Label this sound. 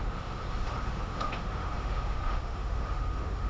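excavator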